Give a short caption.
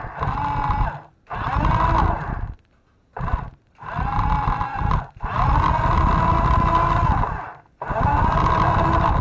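Toy RC truck's electric motor and gears whining in stop-start bursts as the throttle is worked, with short silent gaps between runs.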